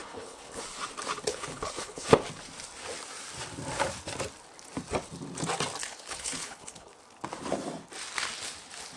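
Bubble wrap and plastic packaging crinkling and rustling as a boxed PC power supply is handled and lifted out of its cardboard box, in irregular crackles with a sharper tap about two seconds in.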